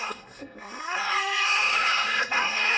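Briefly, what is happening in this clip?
Toddler crying.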